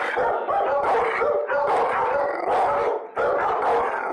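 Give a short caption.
A dog barking and howling almost without a break.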